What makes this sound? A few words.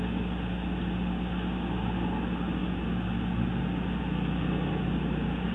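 ambient noise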